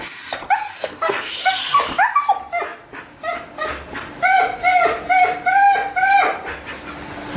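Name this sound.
dog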